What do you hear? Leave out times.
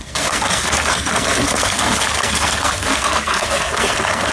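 Water pouring from a garden hose into a plastic tub of water, a steady rushing noise that stops and starts again.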